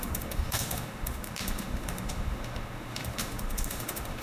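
Typing on a computer keyboard: irregular key clicks, some in quick runs.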